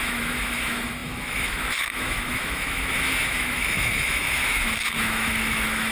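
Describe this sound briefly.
Sea-Doo personal watercraft running at a steady speed, its engine a steady hum that shifts slightly in pitch under a wash of wind and water noise. Four or five sharp slaps break through as the craft hits the chop.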